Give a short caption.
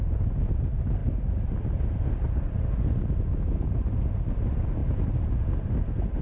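Wind noise on the microphone of a moving motorcycle, with the engine and road noise under it; loud and steady throughout.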